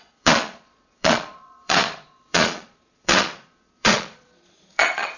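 Bottom of a metal pan pounding fallow deer leg steaks flat through cling film on a chopping board: about nine heavy, evenly spaced blows, a little more than one a second, each with a short metallic ring from the pan. The last two blows come close together near the end.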